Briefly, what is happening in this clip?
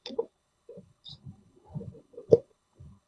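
Irregular clicks and light knocks of someone handling a computer and desk close to the microphone, a dozen or so scattered strokes with short gaps of silence between them.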